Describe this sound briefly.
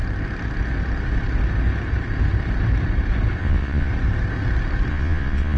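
Honda MSX motorcycle's single-cylinder engine running at a steady cruise, under heavy wind rumble on the bike-mounted camera's microphone.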